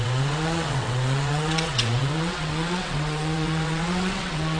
grube louise, cutting wood in the forest